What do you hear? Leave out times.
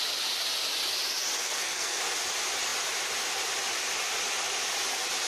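A small waterfall running steadily, a continuous rush of water falling onto rock and into a pool.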